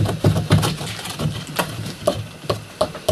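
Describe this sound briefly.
Irregular scraping and small knocks of a red brick and mortar being worked by hand into a hole in a clay-and-brick stove wall.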